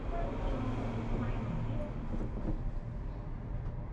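Steady low rumble inside a passenger elevator as people step into the car, with faint voices.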